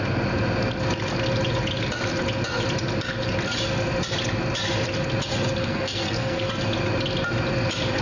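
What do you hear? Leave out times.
Flour-battered tilapia pieces frying in hot oil in a steel wok: a steady, dense sizzle with many sharp crackles, and the scrape of a metal spatula turning the fish. A steady hum runs underneath.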